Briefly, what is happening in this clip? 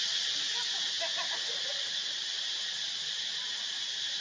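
Steady, high-pitched chorus of insects droning without a break.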